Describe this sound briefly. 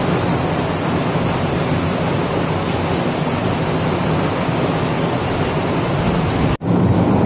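Rain falling steadily, an even hiss.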